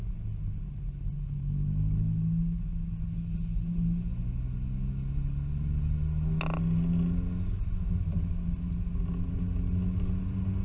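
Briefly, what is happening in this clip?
Remapped Vauxhall Z20LET 2.0 turbocharged four-cylinder engine and exhaust heard from inside the cab, pulling away and accelerating through the gears: its pitch climbs several times and breaks off at each gear change.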